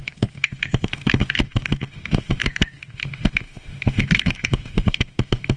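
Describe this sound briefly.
Mountain bike ridden fast over rough trail: a dense, irregular run of sharp knocks and clicks from the bike rattling over the bumps, over steady tyre and wind noise.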